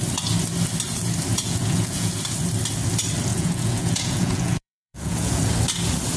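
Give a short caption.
Squid balls, chicken and shredded carrot sizzling as they are stir-fried in a stainless steel wok, with a metal spatula scraping and clicking against the pan.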